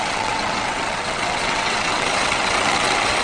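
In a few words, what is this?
bus engine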